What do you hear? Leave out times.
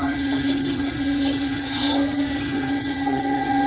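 Handheld stick blender running steadily in a cup of cold-process soap batter, a constant motor hum.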